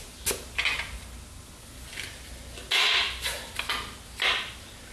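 Scattered light clicks and knocks, with a short scraping rustle about three seconds in, as a piston and connecting rod are worked down an LQ4 V8's cylinder bore and seated onto the crankshaft journal.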